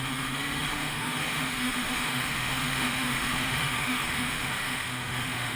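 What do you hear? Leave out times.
Honda CBF600SA's inline-four engine running on the move, its pitch rising and falling several times with the throttle, under heavy wind noise on the microphone that swells and fades.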